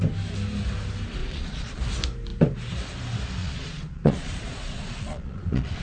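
Paper backing being peeled away from a vinyl hood stripe under transfer tape, with crinkling and rustling and three sharp taps.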